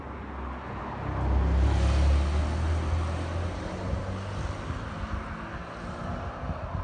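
A car driving past. Its engine and tyre noise rise to a peak about one and a half seconds in, then fade away.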